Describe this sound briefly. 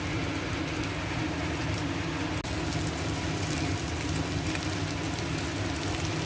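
Beaten egg with chopped string beans frying in hot oil in a wok, sizzling and crackling over a steady low rumble.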